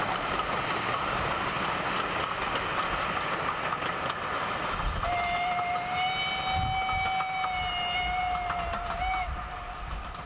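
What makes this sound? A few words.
steam train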